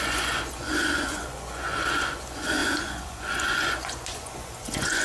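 A person breathing heavily through the nose, short noisy breaths about once a second, with a single light click about four seconds in.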